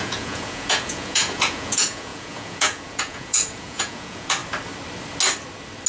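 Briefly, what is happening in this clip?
Irregular sharp metallic clicks and taps of a spanner working the 15 mm axle nuts on a mountain bike's front wheel.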